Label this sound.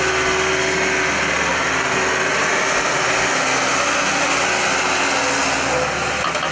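skid steer engine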